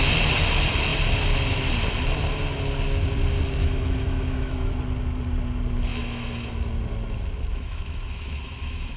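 Sportbike engine running at a steady pitch with wind rushing over the helmet-mounted microphone. The engine note dips briefly about one and a half seconds in, and near the end it drops away and the wind rush fades.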